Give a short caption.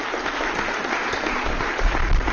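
Audience applauding, a dense steady spread of many hands clapping.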